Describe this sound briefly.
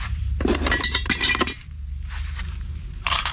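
Cookware and utensils being handled and set down: several bursts of clinking and scraping.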